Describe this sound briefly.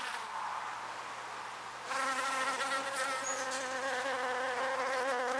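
A flying insect buzzing close to the microphone.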